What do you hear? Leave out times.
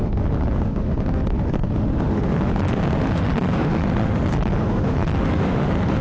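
Motorcycle on the move, heard from a camera on the bike: loud, steady wind buffeting on the microphone mixed with engine and road noise.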